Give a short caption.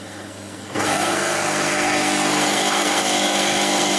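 A few light clicks and knocks.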